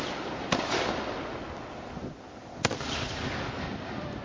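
Aerial fireworks bursting: sharp bangs right at the start, just under half a second in and about two and a half seconds in, over a continuous rumble and crackle of further fireworks.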